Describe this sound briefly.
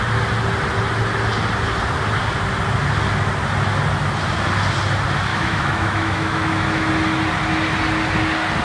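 Steady hum of road traffic, with low engine tones that slowly come and go as vehicles pass.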